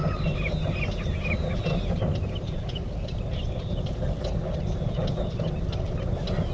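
Mustard seeds spluttering in hot oil in a clay pot: a scatter of short, sharp pops over a low steady rumble, with birds chirping in the background.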